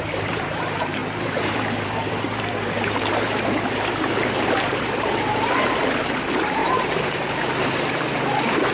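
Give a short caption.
Steady rush of fast-flowing floodwater through a street, with voices calling out now and then.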